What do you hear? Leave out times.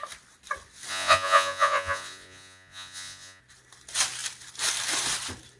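Serama bantam chickens clucking in bursts of rapid short notes, several times with pauses between. Brief rustles, like movement in wood-shaving bedding, come in a few times.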